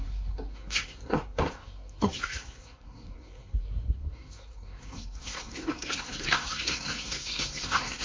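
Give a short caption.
Water from a garden hose splashing through a foam fish-pump filter sponge as it is rinsed and squeezed out.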